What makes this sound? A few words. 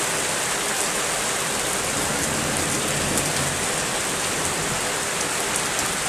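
thunderstorm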